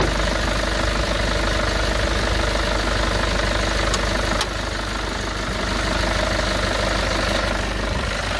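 2016 Nissan Patrol's 3-litre turbo-diesel engine idling steadily, with two faint clicks about halfway through.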